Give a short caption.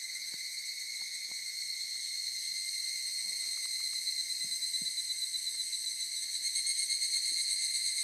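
Cicadas singing.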